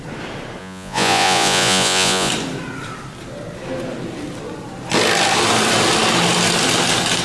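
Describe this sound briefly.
Electric sewing machine stitching a gold lace border onto net fabric. It runs in bursts.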